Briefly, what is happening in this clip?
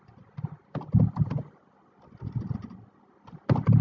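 Computer keyboard typing: irregular runs of short key taps as a typo is deleted and the word retyped.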